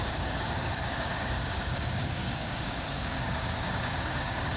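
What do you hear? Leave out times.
Vintage double-decker bus's engine approaching and passing close by.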